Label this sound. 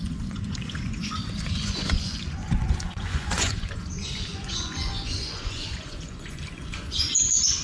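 rooster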